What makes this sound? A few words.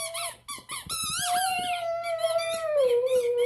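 dog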